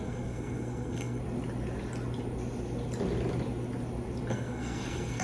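Close-miked eating sounds: wet chewing of creamy pasta, with a few short clicks of metal forks, the sharpest about five seconds in, over a steady low hum.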